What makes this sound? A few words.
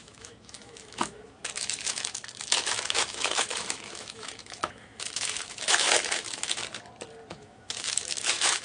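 plastic wrapping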